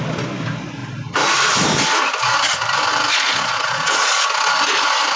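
Stick-welding arc on steel bar crackling and sizzling: it strikes suddenly about a second in and burns with uneven surges for several seconds. A low steady hum runs beneath it before the arc strikes.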